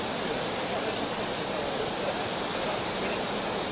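Fast stream rushing over rocks as white water: a steady, loud noise that does not change.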